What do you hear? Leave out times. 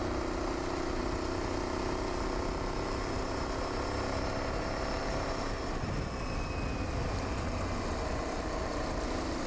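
Aprilia Tuareg 660's parallel-twin engine running at road speed over a gravel track, a steady drone over a constant low rumble.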